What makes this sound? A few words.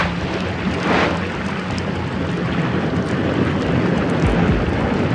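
underwater water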